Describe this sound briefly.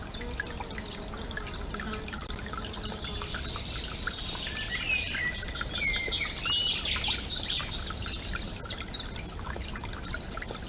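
Several songbirds singing and calling in overlapping chirps, trills and short whistles, over a faint trickle of shallow stream water and a steady low rumble.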